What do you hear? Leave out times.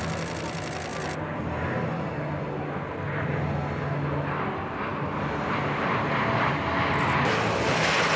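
Four-engine turboprop transport, the Blue Angels' C-130J Hercules, flying by with a steady propeller drone.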